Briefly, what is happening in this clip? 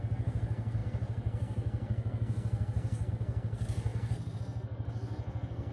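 An engine running close by with a fast, even pulse.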